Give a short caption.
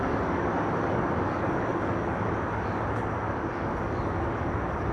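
Steady outdoor background noise of distant city traffic.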